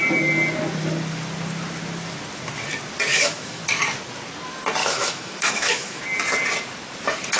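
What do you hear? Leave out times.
Metal spatula scraping and clacking against a steel wok while beef pieces are stir-fried in oil, over a faint sizzle. The clacks come in two quick runs.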